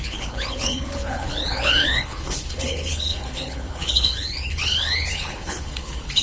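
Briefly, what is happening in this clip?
Red canary chirping: repeated short rising notes in small bursts of a few at a time, with occasional sharp clicks over a low steady hum.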